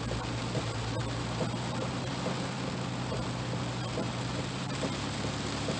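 Heavy rain falling on a truck's roof and windshield, heard from inside the cab while driving, with many small scattered ticks of drops. A steady engine and road hum runs underneath.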